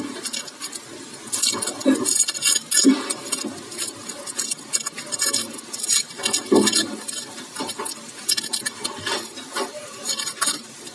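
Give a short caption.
Thin plastic film being peeled off a zero-watt bulb by hand: faint crinkling and crackling in scattered short bursts, with light clicks.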